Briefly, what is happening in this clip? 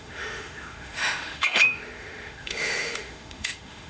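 Irregular metallic clicks and clinks of a spanner and loose nut and bolt being worked on a motorcycle's lower rear shock mount, as the fastener is undone.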